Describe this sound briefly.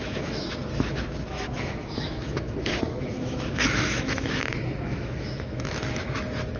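Steady background hum of a large store interior.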